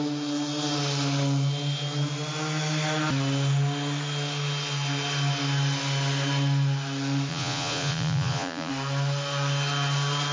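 Bosch GEX 125-1 AE 250-watt random orbit sander running on a pine plank: a steady motor hum at one pitch whose loudness swells and dips as the pad is pushed across the wood.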